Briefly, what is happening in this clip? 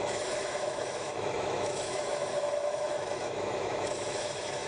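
Homemade belt-driven mini wood lathe running with a steady hum while a small hand tool scrapes the spinning wooden workpiece.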